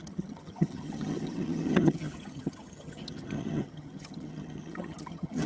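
Water and wind noise around a small boat on a river, with a few sharp clicks about a half and one and a half seconds in.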